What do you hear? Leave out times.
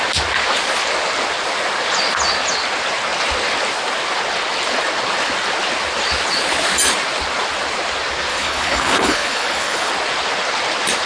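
Steady rush of a flowing river.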